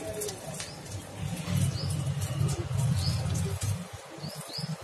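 A small dollop of moong dal batter frying in hot oil, with faint crackles. A low rumble runs for a couple of seconds in the middle, and a bird gives a few short rising chirps in the background.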